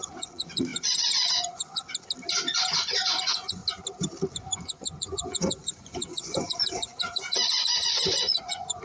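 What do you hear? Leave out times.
Five-day-old cockatiel chick begging while a parent feeds it: a rapid string of high ticking cheeps.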